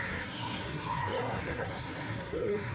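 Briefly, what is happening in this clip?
Birds calling.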